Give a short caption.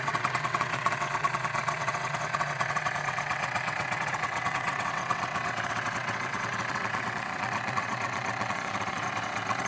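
Small single-cylinder engine of a 2005 Polaris Predator 90 youth ATV idling steadily.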